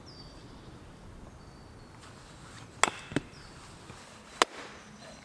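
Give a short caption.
Hatchet splitting firewood rounds on a tree-stump chopping block: about fifteen sharp cracks of the blade biting and the wood splitting, irregularly spaced.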